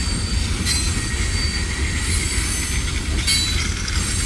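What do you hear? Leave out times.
Freight cars of a Norfolk Southern mixed freight train rolling past: a steady low rumble of wheels on rail.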